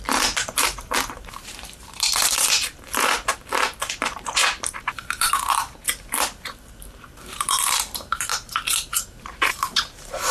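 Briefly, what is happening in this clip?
Close-miked biting and chewing of soy-sauce-marinated horsehair crab.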